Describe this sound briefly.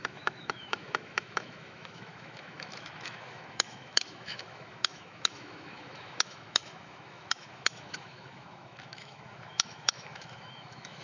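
Geologist's hammer tapping a steel chisel into crumbly weathered rock: sharp clicks in short irregular runs.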